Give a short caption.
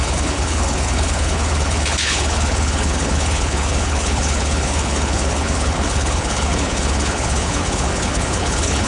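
A 1914cc VW air-cooled flat-four engine with dual 44 IDF Weber carburetors running on a test stand, idling steadily.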